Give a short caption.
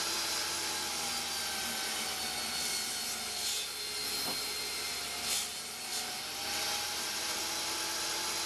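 Table saw running, ripping a pine 1x12 into 1.5-inch strips along the fence. The steady whine of the blade sags in pitch a few times as it bites into the wood on each pass.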